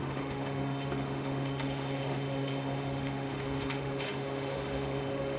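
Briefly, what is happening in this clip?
Steady hum and roar of a gas wok stove running at full flame, with rice and Schezwan sauce sizzling in a hot iron wok.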